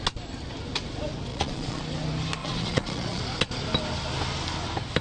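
Heavy butcher's cleaver chopping goat meat on a wooden chopping block: a series of sharp chops, roughly one or two a second and unevenly spaced.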